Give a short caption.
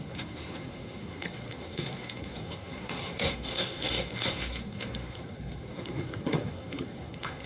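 Clear packing tape on a cardboard box being slit with a knife and torn away, amid taps and scrapes of the box being handled.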